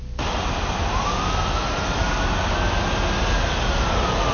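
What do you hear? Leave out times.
Low hum with a faint steady whine.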